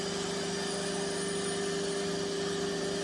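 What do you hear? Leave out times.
CNC router's 4.5 kW HQD air-cooled spindle running steadily as it routes a fibreboard panel, with a dust collector drawing through the hose at the spindle: a constant machine hum with a high, even whine over the cutting noise.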